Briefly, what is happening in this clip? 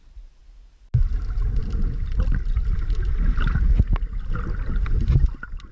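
Underwater sound picked up by an action camera in its housing: a loud low rumble of moving water with gurgles and scattered sharp clicks.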